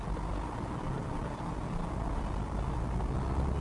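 Loud, steady noise of a moving road vehicle, mostly a deep low rumble with an even hiss above it and no impact.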